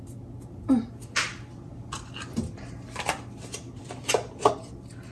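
Dried mint leaves being crumbled between fingers and sprinkled over a pot of stew: about half a dozen faint, short, dry rustles.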